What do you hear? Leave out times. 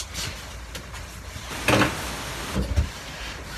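Packaging and foam model-airplane parts being handled.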